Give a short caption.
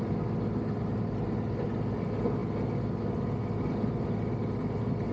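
An engine drones steadily at a constant pitch.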